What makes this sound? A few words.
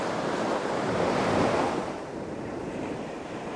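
sea waves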